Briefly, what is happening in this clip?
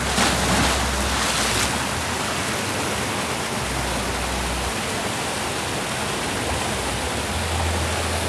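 Steady rush of a small river waterfall.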